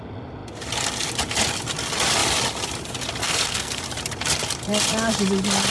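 Packing paper crinkling and rustling in uneven surges as it is pulled and unwrapped by hand, with a short vocal sound near the end.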